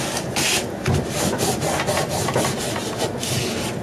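Hands rubbing and pressing down on paper, smoothing freshly glued layers of a paper journal so they stick: a run of soft swishing strokes, with a light knock about a second in.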